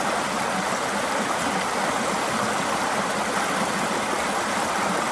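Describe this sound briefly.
Shallow rocky brook running over small rapids: a steady, unbroken rush of water.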